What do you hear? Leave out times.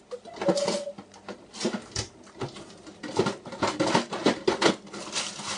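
Plastic food packaging rustling and crinkling as packets are handled, with light knocks of packets and tubs being set down on a kitchen worktop.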